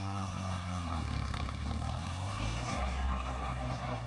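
Kubota A211N compact tractor's three-cylinder diesel engine running under load as it drags a cultivator through dry soil. A little after a second in, the engine speed dips, then climbs back up over the next second and a half.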